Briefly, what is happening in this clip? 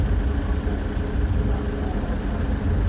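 Steady low rumble of idling engines.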